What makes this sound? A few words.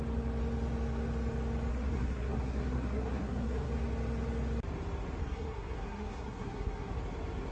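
tractor engine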